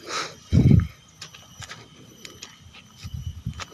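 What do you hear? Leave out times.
Footsteps on dry soil and handling of a handheld camera: scattered thumps and light crackles over a quiet outdoor background.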